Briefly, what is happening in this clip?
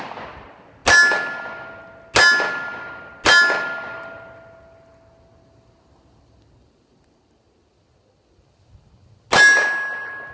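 9mm Glock 19 pistol shots, each followed closely by the ring of an AR500 steel silhouette target being hit. There are fourteen shots in strings.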